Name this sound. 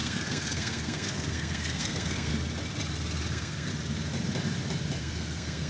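freight train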